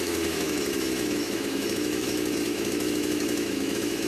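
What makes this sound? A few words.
brush cutter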